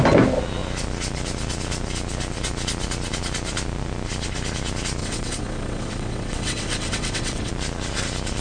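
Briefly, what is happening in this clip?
A sharp click.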